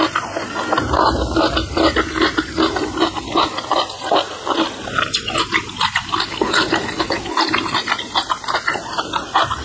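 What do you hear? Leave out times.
Close-miked eating sounds: steady chewing with many sharp, irregular crunches of crisp food.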